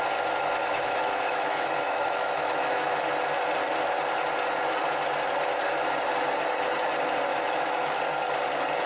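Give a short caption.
A click.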